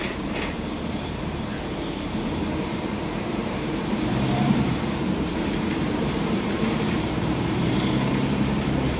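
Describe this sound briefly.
Mercedes-Benz OC500LE city bus heard from inside the passenger cabin as it drives, its engine drone rising and falling in pitch as the bus speeds up and slows.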